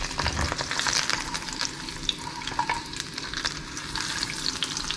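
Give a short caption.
An egg frying in a pan: a steady sizzle with crackles and pops, and occasional taps and scrapes of a spatula against the pan.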